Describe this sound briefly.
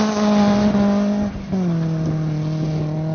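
Rally cars at full throttle on a gravel stage.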